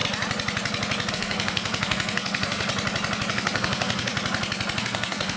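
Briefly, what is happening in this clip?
Diesel engine driving the water pump for jet well drilling, running steadily with a fast, even beat.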